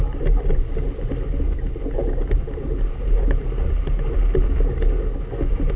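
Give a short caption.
Wind rumbling and buffeting on a boat-mounted GoPro Hero 2's microphone, with choppy harbour water slapping and splashing irregularly around the boat.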